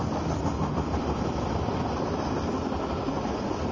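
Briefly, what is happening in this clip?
Steel wheels of a string of passenger railroad cars rolling past at speed, a steady rumble and clatter.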